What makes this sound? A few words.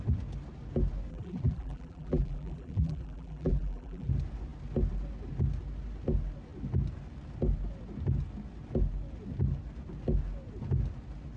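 windshield wipers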